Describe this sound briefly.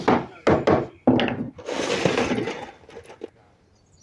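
A few sharp knocks in quick succession.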